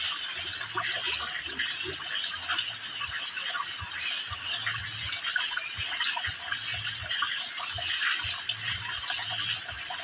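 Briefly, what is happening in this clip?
Water dripping and trickling from a mossy rock overhang into a shallow pool, a steady splashing of many small drops.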